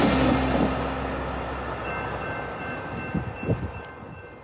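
Metra bilevel commuter train rushing past at speed, its noise fading as the last cars go by. A couple of brief knocks come near the end, and faint steady high tones begin partway through.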